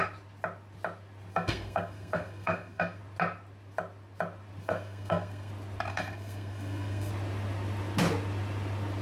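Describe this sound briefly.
Kitchen knife slicing a cucumber on a wooden chopping board.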